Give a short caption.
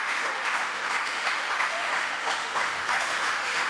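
Applause: many hands clapping at a steady level.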